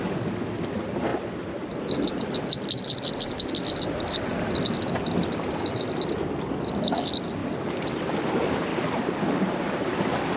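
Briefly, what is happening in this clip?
Wind blowing on the microphone and sea waves washing against a rocky shore.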